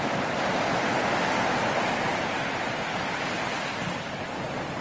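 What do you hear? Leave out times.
Small ocean waves breaking and washing up the shore.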